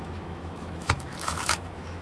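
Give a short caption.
Large kitchen knife slicing through a freshly baked, soft-crusted pide.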